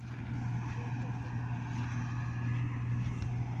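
Combine harvester's engine running steadily while it harvests wheat, a continuous low droning hum with a hiss above it.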